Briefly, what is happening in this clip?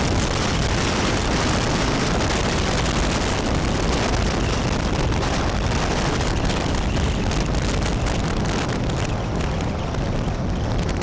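Heavy wind rush buffeting the microphone of a phone carried on a moving scooter, with the scooter's running drowned in the steady roar.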